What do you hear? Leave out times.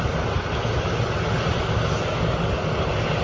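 New Holland combine harvester running under load while it picks up and threshes canola swaths.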